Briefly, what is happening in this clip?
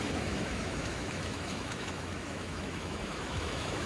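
Small sea waves washing in over rocks and a pebble shore.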